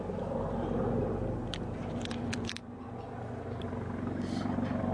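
Helicopter flying low overhead: a steady low rotor and engine drone that dips briefly about three seconds in, then grows louder as it comes closer. A few sharp clicks about two seconds in.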